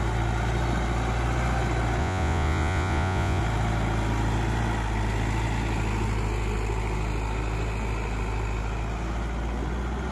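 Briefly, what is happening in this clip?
Sonalika RX 55 tractor's diesel engine running steadily under load as it pulls a two-bottom reversible mouldboard plough through the soil.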